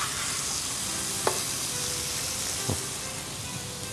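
Chicken breast pieces sizzling as they start to grill on a lightly oiled electric griddle plate. There is a steady hiss that eases a little near the end, with two light clicks along the way.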